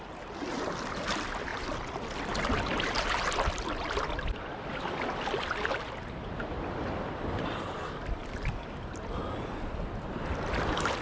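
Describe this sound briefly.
Sea water splashing and sloshing close against a GoPro held at the surface by a swimmer.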